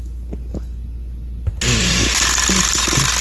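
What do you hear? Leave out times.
Light clicks and taps of plastic toy engines being handled.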